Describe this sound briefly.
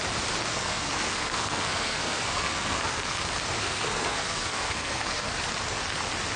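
Heavy rain mixed with hail falling on pavement: a steady downpour hiss with a few sharper single hits.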